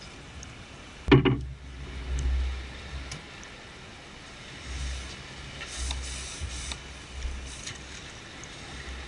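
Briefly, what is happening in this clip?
Ghost shrimp pump being worked in wet beach sand.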